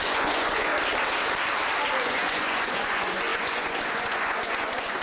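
Audience of children and adults applauding: many hands clapping, breaking out all at once and keeping up steadily.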